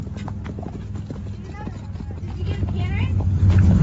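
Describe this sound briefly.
Hoofbeats of an Icelandic horse being ridden on grass, a steady run of soft strikes.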